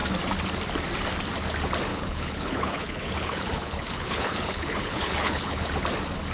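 A boat's motor running with a steady low drone, with water rushing and splashing along the hull as the boat moves through choppy water.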